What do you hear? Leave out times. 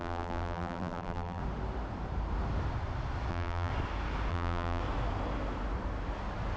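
Street traffic noise with wind rumbling on the microphone.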